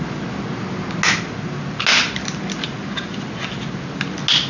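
Plastic clips of a MyPhone SOSPHONE's rugged case snapping loose as the case is pried open by hand: four sharp clicks, two in the first half and two close together near the end, with fainter ticks between.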